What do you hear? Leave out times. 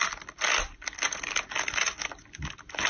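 A GAN 3x3 speed cube being scrambled by hand: quick, irregular runs of plastic layers clicking and rasping as they turn, with short pauses between runs.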